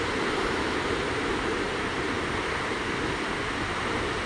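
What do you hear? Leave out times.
Ocean surf breaking and washing ashore, a steady rush of waves.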